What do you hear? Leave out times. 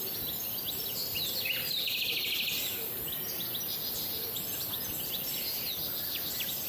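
Outdoor ambience of many small birds chirping over a steady high-pitched hiss.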